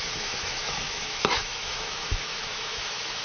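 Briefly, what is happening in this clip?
Diced onion, tomato, garlic and scallions sizzling in oil in a metal pan, a steady hiss.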